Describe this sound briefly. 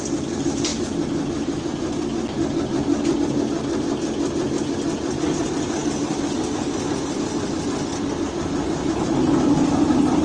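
A machine motor running steadily with a fast, even rhythm.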